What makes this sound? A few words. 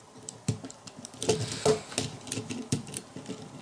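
plastic toy pieces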